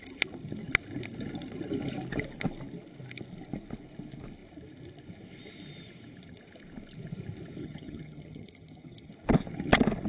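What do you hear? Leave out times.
Scuba regulator breathing heard underwater.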